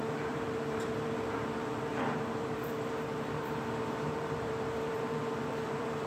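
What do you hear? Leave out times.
Steady drone of heavy machinery running at a fixed pitch.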